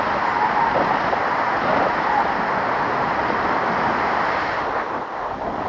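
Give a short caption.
Wind rushing over the camera microphone from a paraglider's flight, a loud, even noise.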